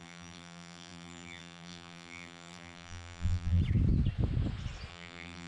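Small birds chirping and calling, many short rising and falling chirps. About three seconds in, a louder low rumble lasts for about a second and a half.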